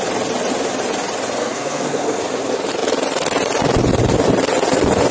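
Bell Boeing V-22 Osprey tiltrotor in low flight, heard from inside the cockpit: a steady rush of engine and proprotor noise. Heavy, irregular low rumbling comes in about three seconds in and makes it louder.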